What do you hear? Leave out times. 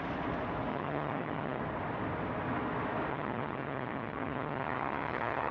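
Kärcher rollover car wash heard from inside the car: rotating wash brushes scrubbing over the body and water spraying on the windows, a loud steady noise.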